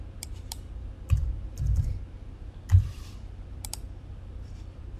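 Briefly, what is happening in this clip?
Computer mouse clicks and a few keystrokes, about a dozen sharp irregular clicks spread out.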